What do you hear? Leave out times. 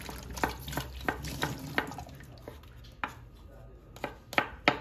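Kitchen knife chopping shallots on a wooden cutting board: a run of sharp, irregular knocks.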